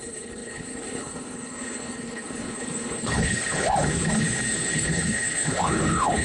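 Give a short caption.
CNC router spindle milling a clear plastic plate with an end mill, with a steady high whine.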